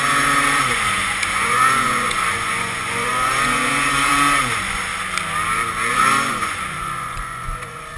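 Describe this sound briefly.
Ski-Doo Tundra Xtreme snowmobile's 600 E-TEC two-stroke engine running under a working throttle, its pitch rising and falling again and again.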